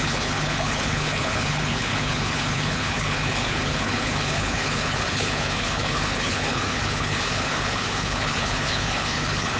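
Aquarium pump running: a steady hum that pulses unevenly, under a constant hiss of moving water.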